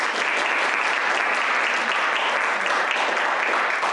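Audience applauding steadily, the clapping breaking out all at once at the close of a talk.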